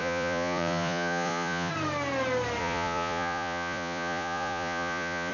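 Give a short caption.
Supercharged Subaru FB25 2.5-litre flat-four with a belt-driven Eaton M65 supercharger, running on its first start after the install.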